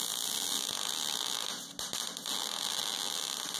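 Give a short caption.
Wire-feed welder arc running a bead on steel: a steady hiss and crackle.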